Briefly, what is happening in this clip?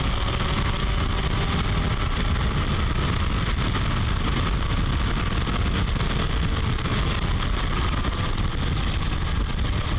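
1984 Royale S2 sports racer's engine running hard on track, its pitch climbing again and again through the gears, under heavy wind noise on the camera microphone.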